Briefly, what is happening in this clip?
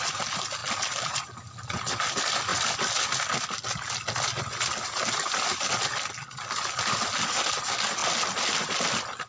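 Gas hissing out from under the loosened cap of a plastic jerrycan of fermenting liquid goat-manure fertilizer, with a thin whistling edge and a few short breaks.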